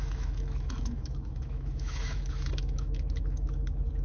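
Steady low hum of a parked car running, heard inside the cabin. Over it come light clicks and paper rustles as a taco in its wrapper is bitten and chewed.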